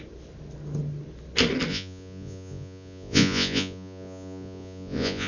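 Dried fava beans being handled and set down one at a time on a paper sheet on a table: faint clicks and taps in three short clusters, about a second and a half apart, with near silence between.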